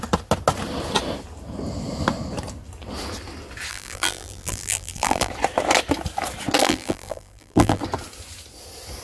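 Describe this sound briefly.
A metal utensil stirring in a stainless steel saucepan of rice and peas: irregular clinks, knocks and scrapes against the pan.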